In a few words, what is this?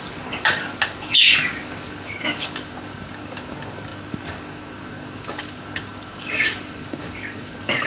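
chirps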